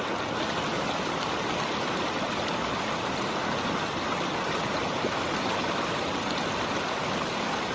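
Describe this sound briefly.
Shallow mountain stream rushing and splashing over boulders and stones in a steady, even flow.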